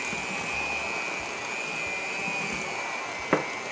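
Black & Decker electric hand mixer running steadily with a high whine, its beaters whipping buttercream icing in a glass bowl. One sharp knock sounds about three and a half seconds in.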